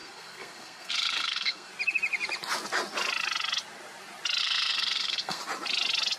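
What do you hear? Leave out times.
Marsh warbler singing.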